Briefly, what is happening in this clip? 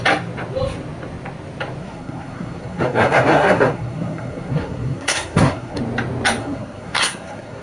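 Scattered light clicks and knocks, with two short clattering bursts, of small parts and tools being handled.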